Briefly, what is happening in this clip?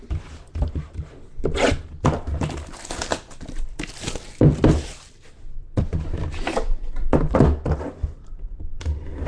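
A sealed trading-card box being unwrapped: packaging torn and crumpled, with irregular knocks and clicks of the box handled on a table.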